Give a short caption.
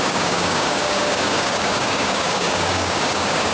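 A row of ornamental fountain jets spouting and splashing down into river water: a steady, even rushing noise.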